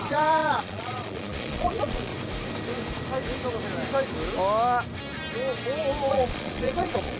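Electric fishing reel motor winding in line under the load of a hooked fish, a steady high whine, with low boat and wind rumble beneath.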